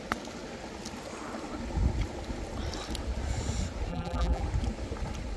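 Hands tearing apart a grilled catfish's skin and flesh: soft crackling and tearing with a few sharp clicks, over a steady background hiss.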